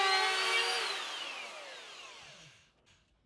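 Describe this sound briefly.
Electric plunge router with a half-round bit running at speed as it cuts a rounded groove along the edge of a board, a steady high whine.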